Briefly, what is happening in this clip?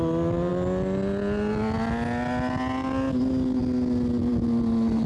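2013 Kawasaki Ninja ZX-6R 636's inline-four engine through an M4 aftermarket exhaust, under way at a steady clip, its note rising and falling with the throttle.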